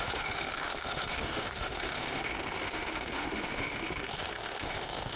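Electric motor and gearbox of an RC crawler truck whining steadily as it drives over gravel towing a loaded trailer, with a constant crackle of small stones under the tyres.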